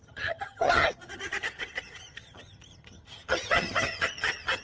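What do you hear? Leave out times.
Laughter.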